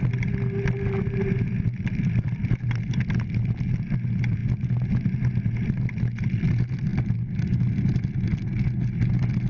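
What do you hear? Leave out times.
Mountain bike riding fast over a dirt forest trail, heard through a bike-mounted GoPro: a steady, loud low rumble of wind and trail vibration.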